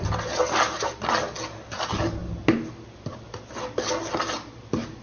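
A spoon stirring and scraping a flour, salt and dish-detergent dough in a plastic bowl: irregular rubbing with a couple of sharp knocks against the bowl.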